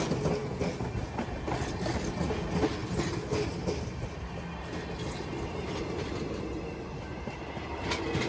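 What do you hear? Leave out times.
Diesel locomotive horn.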